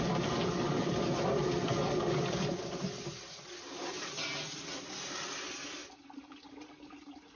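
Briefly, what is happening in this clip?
Kitchener drum chicken plucker running, its motor spinning the rubber-fingered plate with a scalded chicken tumbling against the fingers while a hose nozzle sprays water into the drum.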